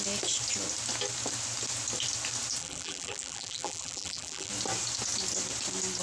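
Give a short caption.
Alamang shrimp fritters (okoy) shallow-frying in oil in a wok: a steady sizzle with frequent sharp crackles and pops.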